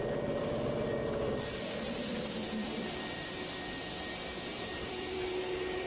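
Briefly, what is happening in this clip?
A former Hankyu electric train stands at the platform with its onboard equipment humming steadily.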